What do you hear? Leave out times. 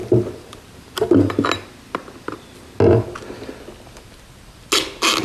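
Irregular knocks and thumps of things being handled.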